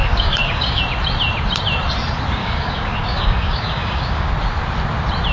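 Two sharp clacks of lacrosse sticks or ball on stick, about half a second apart from one second to the next, over a steady wind rumble on the microphone. Rapid high chirps that fall in pitch run alongside, thickest in the first two seconds.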